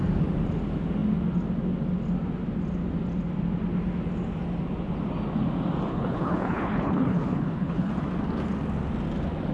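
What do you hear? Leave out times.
Steady low rumble of a car being driven, engine and tyre noise on the road, with a few swells of hiss from passing vehicles.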